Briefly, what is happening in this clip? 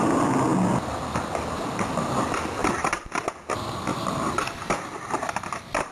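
Skateboard wheels rolling on pavement, broken by many sharp clacks as the board pops, hits and lands on tricks.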